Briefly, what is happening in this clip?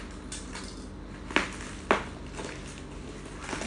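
Plastic parcel wrapping and packing tape being cut with a kitchen knife and pulled open by hand: several short, sharp crackles and rips.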